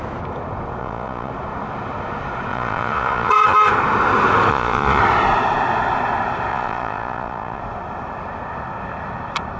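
A 1996 Mercury Cougar drives past, giving two short toots of its horn about three and a half seconds in. The sound of the car swells as it goes by, then fades as it drives away.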